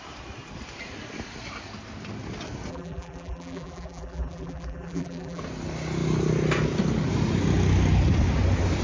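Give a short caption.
A motor vehicle passing on the road.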